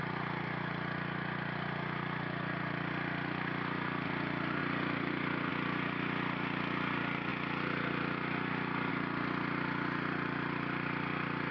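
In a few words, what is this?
tiller engine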